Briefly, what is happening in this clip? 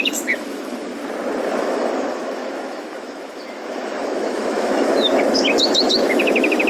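Birds chirping.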